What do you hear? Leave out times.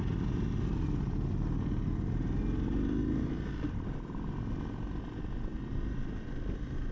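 2022 Indian Super Chief's 111-cubic-inch air-cooled V-twin pulling away from a stop.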